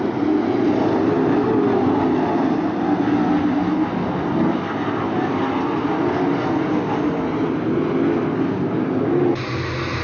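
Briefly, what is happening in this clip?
Dirt late model race cars' V8 engines running at racing speed, first heard from a distance with a wavering pitch.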